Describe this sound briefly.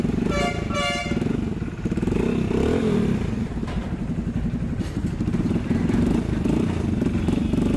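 Hero HF Deluxe BS6 single-cylinder four-stroke engine running through a freshly fitted Yamaha RX100 silencer and being revved up and down repeatedly, a test run for exhaust leaks.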